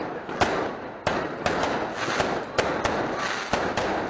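Festival fireworks going off: an irregular run of sharp cracks and bangs, about two or three a second, over a continuous crackle.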